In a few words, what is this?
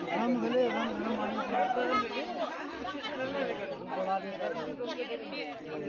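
crowd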